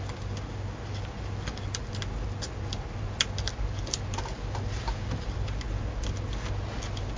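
Scattered light clicks and taps of small parts being handled on a laptop's bared motherboard, over a faint low steady hum.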